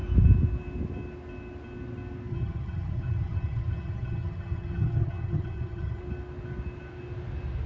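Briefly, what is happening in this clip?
Horn of an approaching BNSF diesel freight locomotive sounding a chord.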